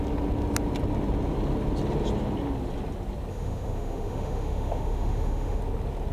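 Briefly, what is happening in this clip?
Car driving on a gravel road, heard from inside the cabin: a steady low rumble of engine and tyres on loose gravel.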